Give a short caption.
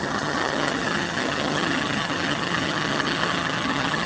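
Diesel engines of heavy tractor-unit trucks running at idle and low speed close by: a steady, dense rumble.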